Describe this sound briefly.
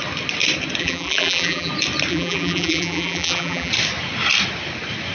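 Stainless steel plates and a steel rice pot clinking now and then as rice is served and eaten.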